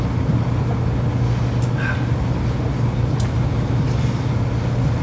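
Steady low room hum with a faint background hiss, broken only by two faint clicks about one and a half and three seconds in.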